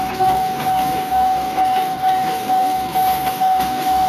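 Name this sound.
level crossing bell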